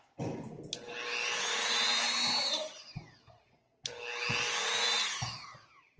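Dremel 3000 rotary tool motor started twice: each time it whines up to speed, runs briefly, then winds down in pitch, the second start coming with a sharp click. It is being worked by its slide switch, which the owner reports as faulty.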